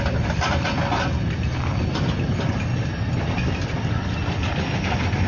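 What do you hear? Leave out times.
Finnish Hr1 'Ukko-Pekka' steam locomotive 1009 slowly moving a string of freight wagons past: a steady low rumble.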